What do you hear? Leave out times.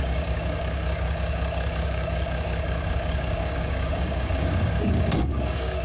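Heavy diesel engines of a Komatsu D51P crawler bulldozer and a dump truck running steadily.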